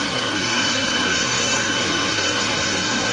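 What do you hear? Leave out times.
Electric motor and centrifugal pump running steadily, a loud unbroken hum and whine with several steady tones standing out above the machine noise.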